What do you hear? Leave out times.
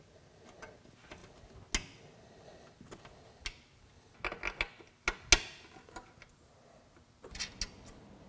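Scattered light clicks and knocks of metal hardware as carriage bolts are fitted through a rubber mud flap and an aluminum mounting frame and nuts are put on by hand.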